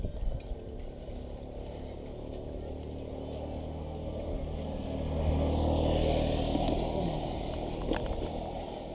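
A passing motor vehicle's engine grows louder to a peak about five and a half seconds in, then drops in pitch as it goes by.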